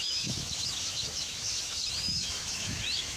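Herd of wild boar foraging, with short low grunts a few times. Many brief high chirps run over them.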